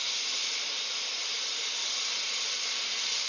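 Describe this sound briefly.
BR Standard Class 9F 2-10-0 steam locomotive No. 92212 letting off steam with a steady hiss.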